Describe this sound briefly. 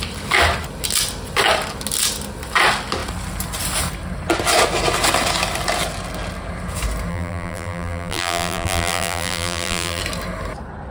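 Rustling and crinkling, as of packaging being handled.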